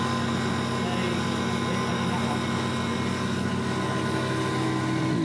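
Ford Escort's engine idling steadily.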